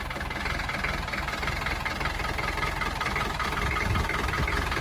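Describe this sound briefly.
1988 Land Rover 110's engine idling steadily just after starting up.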